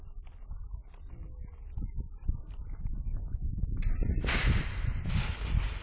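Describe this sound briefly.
Wild hogs feeding and rooting inside a corral trap, heard through a trail camera's microphone: scattered short knocks and clicks over a low rumble.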